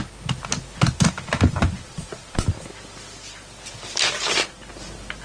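A run of small clicks and knocks from handling a soldering station as it is plugged in and set up, with one sharp click about two and a half seconds in, then a short rustle.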